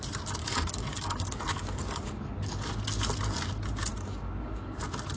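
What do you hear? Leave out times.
Rapid, irregular clicking and scratching of beetles' claws and hard shells on cork bark as a Japanese rhinoceros beetle and a Forster's stag beetle grapple.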